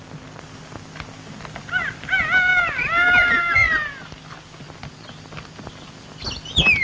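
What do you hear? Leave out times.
Animal calls.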